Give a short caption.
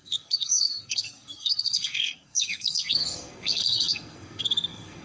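Canary singing in repeated short bursts of fast, high twittering and trills, the rapid 'ngeriwik' chatter, with brief pauses between phrases.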